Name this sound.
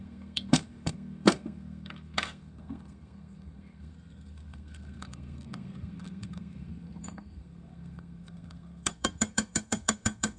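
ratchet wrench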